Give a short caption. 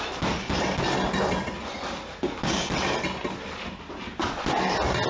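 Boxing gloves punching a Leone heavy bag in quick combinations of jabs and hooks. Each combination is a burst of several hard thuds.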